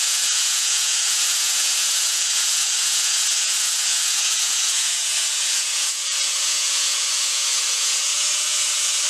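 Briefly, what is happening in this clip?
Electric angle grinder with a sanding disc grinding the steel head of a ball peen hammer: a steady motor whine under a dense, hissing rasp of abrasive on metal. The whine wavers slightly in pitch as the disc bears on the metal.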